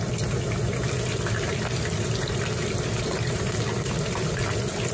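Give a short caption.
Starch-coated chicken thigh pieces deep-frying in hot oil: a steady, dense sizzle and crackle of bubbling oil, with a few sharper clicks.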